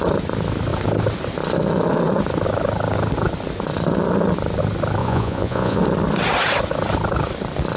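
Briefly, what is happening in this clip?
A domestic cat purring continuously and softly.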